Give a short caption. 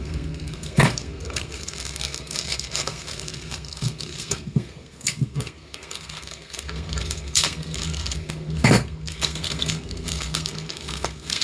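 Plastic packaging crinkling and rustling as a phone case is unpacked and handled, with sharp clicks and taps scattered through.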